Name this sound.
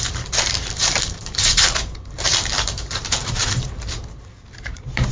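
card pack wrapper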